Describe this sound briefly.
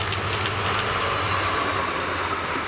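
Train passing on the line.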